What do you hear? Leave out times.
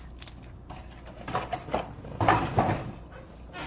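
Foil wrappers of 2019 Bowman baseball card packs crinkling and tearing as the packs are opened by hand, in irregular short crackly bursts.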